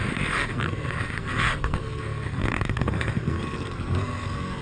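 Snowmobile engines running at idle, a steady low rumble. Several short bursts of hiss are laid over it, and there is a sharp click near two seconds in.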